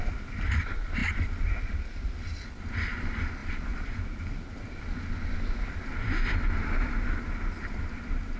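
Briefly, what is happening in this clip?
Continuous rumble and scrape of a ride sliding over snow down a bumpy run, with wind buffeting the microphone. A few sharper knocks from bumps stand out.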